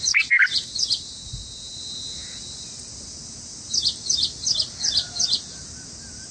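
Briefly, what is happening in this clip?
Bulbuls calling at the nest.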